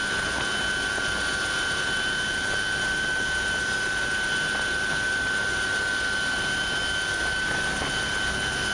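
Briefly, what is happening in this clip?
Small helicopter's engine and rotor heard from inside the cabin during takeoff and climb-out: a loud, steady drone with a high whine held at one pitch.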